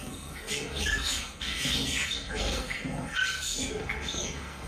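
Animals calling: a run of short, irregular calls, two of them with a brief high-pitched note, the sharpest one a little past halfway.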